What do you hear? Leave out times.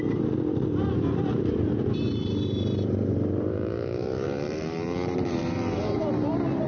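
Motorcycle engine running steadily under way with road and wind noise.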